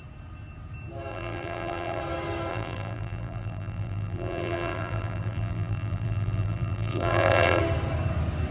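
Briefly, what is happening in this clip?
Kansas City Southern diesel locomotive's air horn sounds a series of long and short blasts, a chord of several tones, as it nears a grade crossing. Under the horn the low rumble of the engine and wheels grows louder as the train passes. The last long blast dips slightly in pitch just before it ends.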